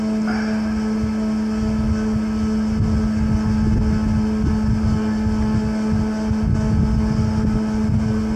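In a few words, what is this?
motor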